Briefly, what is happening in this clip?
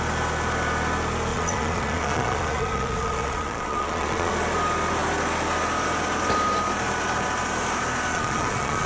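Kubota compact tractor's diesel engine running steadily as the tractor drives along at a constant pace.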